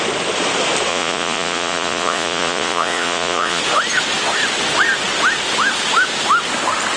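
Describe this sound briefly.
A shallow creek running over rocks, a steady rush of water.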